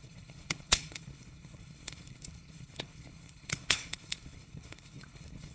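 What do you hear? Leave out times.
Fireplace fire crackling: irregular sharp pops and snaps over a steady low rumble.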